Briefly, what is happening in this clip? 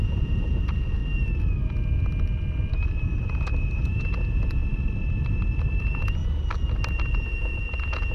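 Electric motor of a weight-shift ultralight trike running at low power while it taxis.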